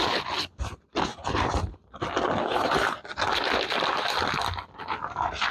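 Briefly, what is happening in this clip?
Pink butcher paper rustling and crinkling as it is folded and tucked tightly around a rack of ribs, in stretches broken by brief pauses.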